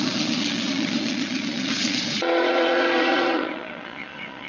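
Steady noise for about two seconds, then a railroad locomotive's multi-chime air horn sounds one steady chord blast lasting a little over a second. After the horn it is much quieter.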